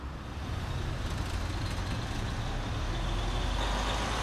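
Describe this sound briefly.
Road traffic passing, cars and trucks.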